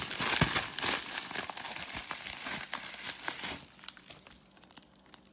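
Paper mailing envelope crinkling and rustling as it is handled and opened, full of sharp crackles for about four seconds before it goes much quieter.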